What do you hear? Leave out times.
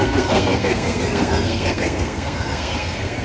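Double-stack intermodal freight cars of a BNSF train rolling past at speed: a steady heavy rumble of steel wheels on rail with clicking over rail joints and occasional high wheel squeal.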